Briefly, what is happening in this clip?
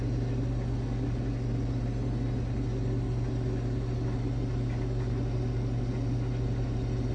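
Combine harvester running steadily while picking up and threshing a swathed crop, heard from inside the cab: an even, unchanging low drone.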